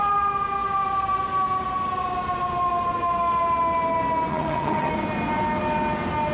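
Fire engine's mechanical siren wailing and slowly winding down in pitch, over the truck's engine rumble.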